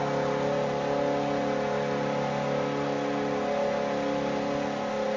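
Nashville Predators' arena goal horn blowing one long, steady chord of several tones, cut off just at the end.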